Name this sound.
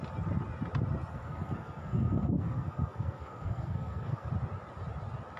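wind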